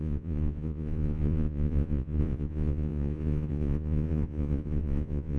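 Steady wind rumble buffeting the microphone of a moving motorcycle, with the bike's running noise underneath.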